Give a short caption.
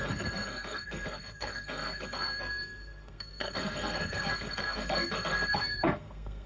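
A bell with a fast-striking clapper, ringing continuously in two long rings.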